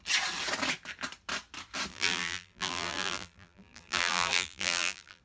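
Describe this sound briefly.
Clear packing tape being pulled off its roll in several long, loud strips and pressed onto a cardboard box, with cardboard rustling and handling clicks between the strips.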